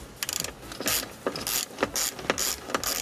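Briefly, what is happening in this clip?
Hand ratchet with a Torx 50 bit clicking in short runs of strokes with brief pauses between, backing out the seat belt's upper anchor bolt.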